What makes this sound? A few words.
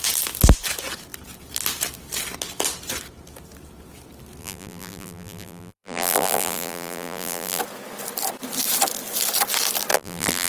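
slime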